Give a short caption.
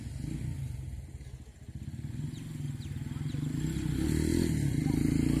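A small engine, such as a motorcycle's, running close by with a low, rapid pulse.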